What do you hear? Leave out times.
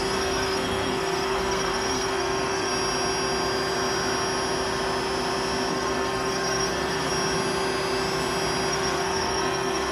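Steady whirring hum of a powered-up Brother TC-S2A CNC drill tap center, with one constant mid-pitched tone and a fainter high whine, unchanging in level.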